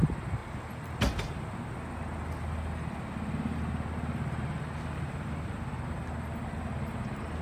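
Distant light aircraft's piston engine running steadily with a low drone as the plane taxis. A single sharp knock sounds about a second in.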